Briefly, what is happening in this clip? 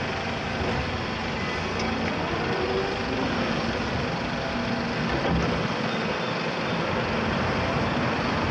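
Volvo EC300 excavator working, its diesel engine running steadily throughout.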